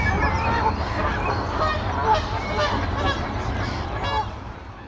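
Wetland birds calling over each other, a mix of short chirps and gliding whistled calls, fading out over the last second.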